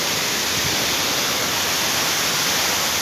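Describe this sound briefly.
Heavy rain falling onto river water, a steady loud hiss.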